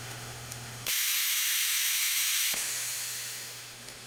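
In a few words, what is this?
factory machine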